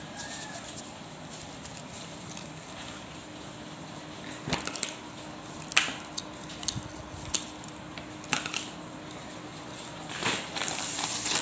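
Cotton clothes rustling as they are handled and spread on a hard floor, with a few sharp light clicks and taps in the middle. Near the end a plastic courier mailer bag crinkles under a hand.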